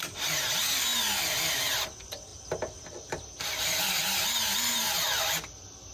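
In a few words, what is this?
cordless drill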